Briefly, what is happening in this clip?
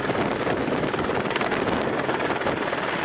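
Turbine helicopter running on the ground with a steady turbine whine.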